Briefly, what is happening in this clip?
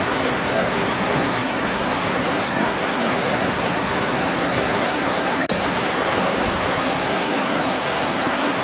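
Waterfall and its stream cascading over rocks: a steady rush of falling water.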